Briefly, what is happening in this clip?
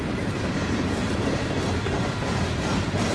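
Union Pacific mixed freight train's covered hoppers and boxcars rolling past. It makes a steady rumble of steel wheels on rail, with repeated clicks as the wheels cross rail joints.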